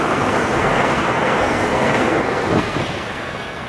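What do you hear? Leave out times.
Amtrak passenger train hauled by an ACS-64 electric locomotive running through the station at speed.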